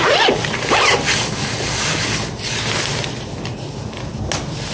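Zip of a padded jacket being pulled, two quick zipping strokes about half a second apart, then a single click near the end.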